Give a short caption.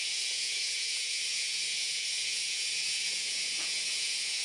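A steady, even high-pitched hiss with no breaks.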